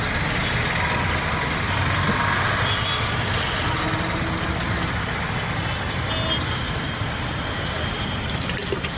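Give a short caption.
Steady rumble of street traffic.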